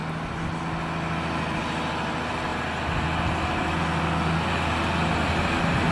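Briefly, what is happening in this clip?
Tractor engine running steadily as the tractor drives closer, growing gradually louder.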